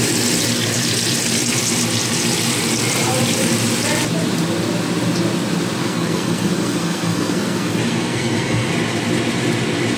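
Potato wedges sizzling in hot oil in a wok, a steady hiss that cuts off abruptly about four seconds in, over a steady low hum that runs throughout.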